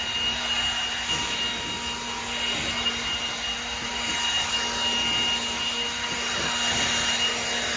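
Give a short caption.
Cordless battery leaf blower running with a steady high whine and a rush of air as it clears grass clippings off concrete steps.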